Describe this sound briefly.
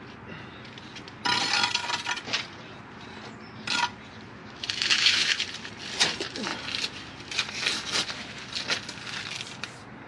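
Bricklaying work at close range: a trowel scraping mortar and tapping against brick as the top course of bricks is filled in. There are several short scrapes and many sharp taps and clinks.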